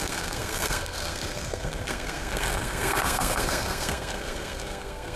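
Packaging being opened and handled by hand: a sharp tick about half a second in, then a brief cluster of rustles and knocks about three seconds in, over faint handling noise.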